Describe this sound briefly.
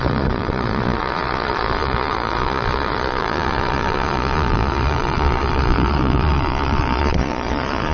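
Diesel engine of a motor grader running steadily as the machine travels, heard from on board, with wind gusting on the microphone.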